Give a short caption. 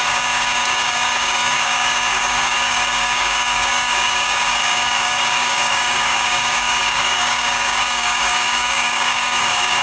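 Ninja Blast cordless portable blender running through one full blend cycle on a smoothie that is already smooth.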